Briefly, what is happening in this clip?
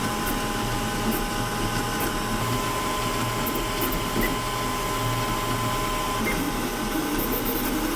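Anycubic Kobra S1 CoreXY 3D printer printing at high speed: its stepper motors whine and warble in constantly shifting pitches as the print head darts about, over a steady whir from the printer's fans.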